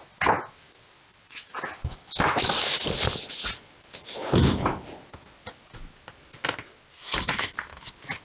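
A hardcover picture book being opened and its pages handled: several bursts of paper rustling and handling noise, the longest about two and a half seconds in, with a few short knocks near the end.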